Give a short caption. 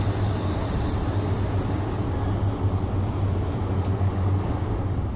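Sany SR205 rotary piling rig's diesel engine running loud and steady as the crawler rig travels.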